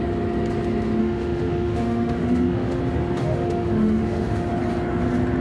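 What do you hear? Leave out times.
Scania K230UB bus's five-cylinder diesel and ZF automatic gearbox running, heard from inside the passenger cabin, with a steady droning whine.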